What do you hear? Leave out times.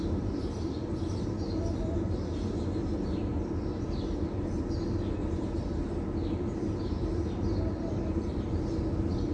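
Small birds chirping rapidly and continuously over a steady low hum.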